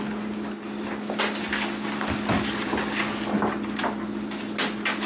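Sheets of paper rustling and being handled at a table, with scattered small knocks, over a faint steady electrical hum.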